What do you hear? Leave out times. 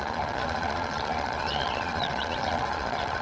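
Japanese level-crossing warning bell ringing steadily as a train approaches.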